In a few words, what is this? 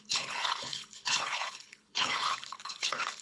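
spoon stirring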